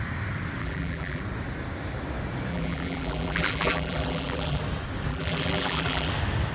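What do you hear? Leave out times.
Wind buffeting an outdoor microphone.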